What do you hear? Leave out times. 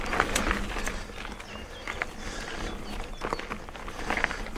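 Electric mountain bike ridden along a rough dirt singletrack: steady tyre and trail noise with a low rumble, and frequent clicking and rattling from the bike over the bumps.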